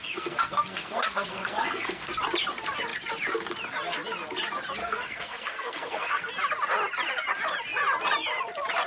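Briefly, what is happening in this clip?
A large flock of chickens clucking and squawking together, many birds calling over each other.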